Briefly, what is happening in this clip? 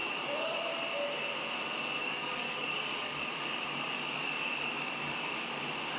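Aquarium aeration and water pumps running: a loud, steady rushing hiss with a thin high whine and a low hum underneath.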